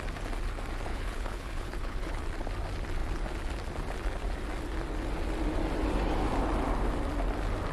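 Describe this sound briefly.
Steady street noise in heavy snowfall under a low, uneven rumble.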